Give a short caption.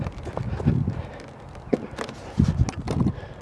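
Footsteps of a person walking across grass, a run of irregular low thuds and rustles.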